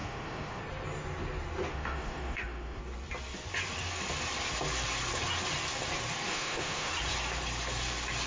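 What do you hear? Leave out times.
Wooden spatula stirring black bean chili sauce in a stainless steel pan.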